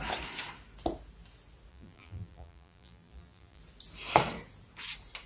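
Glue stick rubbed over a folded book page and the paper handled: a few faint, short swishes, the strongest about four and a half seconds in.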